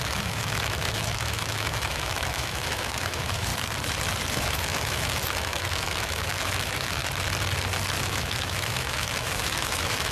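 Steady outdoor background hiss with a low hum underneath; no distinct event stands out.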